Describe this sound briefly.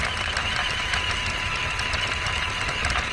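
Electric motor and gearbox of a Tamiya Wild Willy II RC car whining as it drives, heard through a camera mounted on the car.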